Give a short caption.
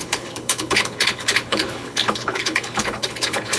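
Screwdriver tightening the terminal screws on a duplex electrical receptacle: quick, irregular runs of small clicks as the driver turns and the screws seat.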